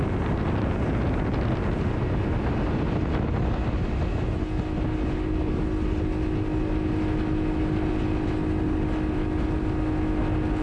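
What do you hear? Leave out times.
Honda BF60 four-stroke outboard running steadily at high speed with the boat planing, over the rush of water along the hull. Wind buffets the microphone.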